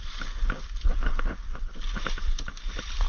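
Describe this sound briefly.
Dry leaves and twigs crackling and snapping as brush and saplings are cut and pushed aside with hand tools.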